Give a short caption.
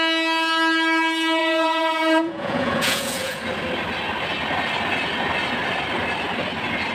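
Rajdhani Express electric locomotive sounding four long horn blasts as it approaches at about 130 km/h.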